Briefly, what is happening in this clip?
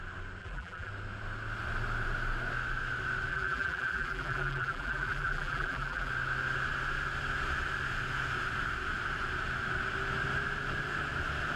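Honda CB1000R's inline-four engine running while riding at road speed, with wind and road noise.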